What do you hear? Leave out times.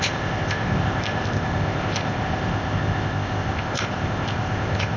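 Close-up chewing of a mouthful of rice.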